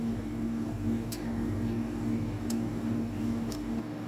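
Steady electrical hum of supermarket refrigerated display cases, several pitches held constant, with three brief faint high clicks.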